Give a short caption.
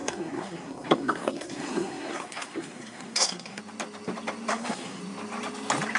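Collision-repair work on a car's crushed rear body: a gas cutting torch hissing against sheet metal, and metal tools knocking and clanking on the panel.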